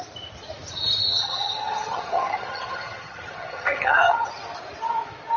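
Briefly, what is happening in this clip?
Basketballs bouncing on a hardwood gym floor during play, with people's voices calling out across a large multi-court gym.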